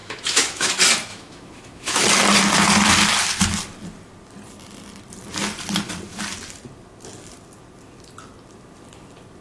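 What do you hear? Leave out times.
Aluminium foil crinkling and crackling as it is unwrapped from a piece of cornbread.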